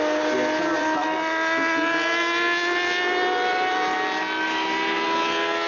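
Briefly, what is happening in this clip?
Small-displacement Supersport 300/400 racing motorcycles running at high revs as they go through a corner.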